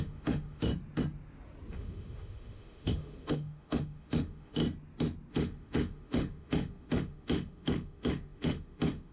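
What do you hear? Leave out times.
Hammer tapping a round steel wedge into the top of a wooden axe handle, metal striking metal.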